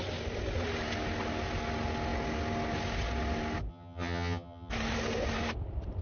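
Pressure washer running and spraying: a steady motor hum under a strong hiss of water. About three and a half seconds in, it cuts off and back on twice in quick succession, then stops, leaving a low rumble.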